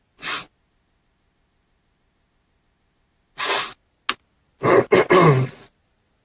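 A man's breathing close to a phone microphone: a short exhale about half a second in, a longer sigh a few seconds later, a small click, then a breathy murmur with a little voice in it near the end, with dead silence between.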